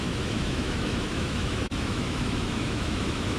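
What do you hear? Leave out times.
Steady rushing roar of a waterfall pouring over a rock ledge into a churning pool.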